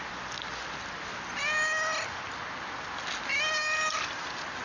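Tabby-and-white domestic cat meowing: two meows about two seconds apart, each under a second long, after the tail of an earlier one at the start, over a steady background hiss.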